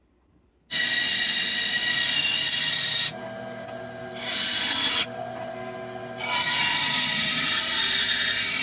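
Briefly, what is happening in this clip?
Small benchtop band saw cutting a block of white oak.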